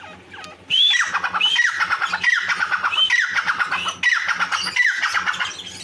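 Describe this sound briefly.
Francolin (teetar) calling loudly.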